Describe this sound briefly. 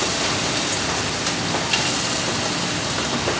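Hot oil sizzling steadily as small dollops of ground split-pea (matar dal) paste are dropped into it one by one to fry.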